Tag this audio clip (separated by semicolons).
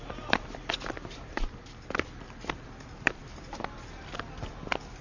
Complex; Humans; Walking